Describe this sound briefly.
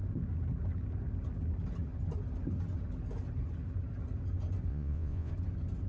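Open safari vehicle's engine running as it drives off-road through bush, with scattered knocks and rattles.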